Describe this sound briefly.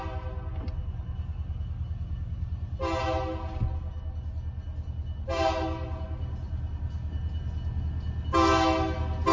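Pickup truck driving.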